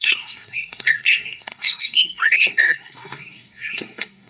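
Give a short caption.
White-rumped shama (murai batu) singing vigorously: quick, varied phrases of loud whistles that sweep up and down in pitch, mixed with short sharp notes, with brief pauses between phrases.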